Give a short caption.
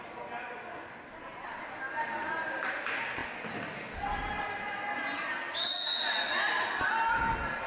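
Volleyball bouncing a few times on a hardwood gym floor amid faint, echoing players' voices in a large gym.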